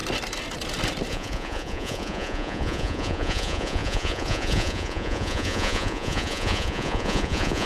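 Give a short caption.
A 1970s steel shopper bike riding fast over a loose gravel track: tyres crunching, the bike rattling, and wind buffeting the microphone.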